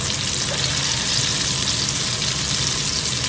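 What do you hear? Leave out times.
Battered chicken pieces deep-frying in a pan of hot oil.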